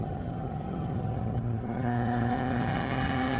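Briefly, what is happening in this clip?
BMW E36 325is's 2.5-litre straight-six heard from inside the cabin at full track pace. It holds steady revs.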